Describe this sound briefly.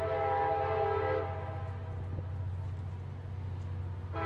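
Diesel locomotive's multi-chime air horn sounding a series of long blasts, five in all with pauses between.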